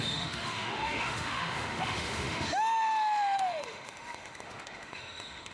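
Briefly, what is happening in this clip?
Indoor volleyball game sounds in a large, echoing hall: sneakers squeaking on the court, ball contacts and players and spectators calling out.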